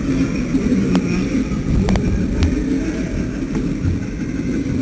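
Low rumbling static from a helmet-mounted camera's microphone, rubbing and buffeting as the child moves his head, with a few sharp clicks scattered through it.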